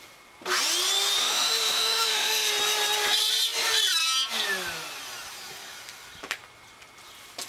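Bissell PowerForce upright vacuum cleaner's motor switched on about half a second in, running with a steady high whine for about three seconds, then switched off and winding down, its pitch falling.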